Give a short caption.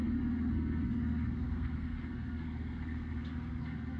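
Steady low hum of running machinery, with a few faint small clicks.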